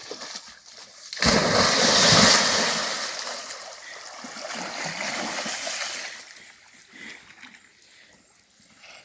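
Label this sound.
water splash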